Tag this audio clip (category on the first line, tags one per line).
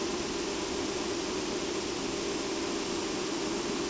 Soundscapes > Nature
artistic-intervention
sound-installation
raspberry-pi
nature
weather-data
field-recording
natural-soundscape
alice-holt-forest
soundscape
phenological-recording
Dendrophone
data-to-sound
modified-soundscape